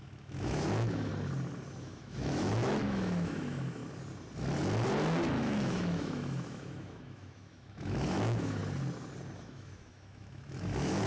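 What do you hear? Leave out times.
Ram pickup truck engine idling steadily through its side-exit exhaust.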